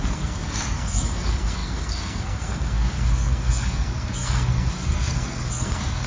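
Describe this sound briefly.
Outdoor ambience: a steady low rumble with scattered soft rustles and taps, and a few brief high chirps.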